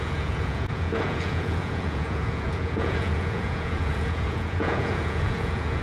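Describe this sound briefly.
Steady hum of heavy city traffic heard from high above, with faint steady tones.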